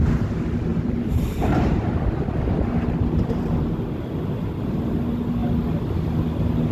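Montreal métro rubber-tyred Azur train at the platform: a steady hum of its equipment over a low rumble, with a brief rushing burst about one and a half seconds in.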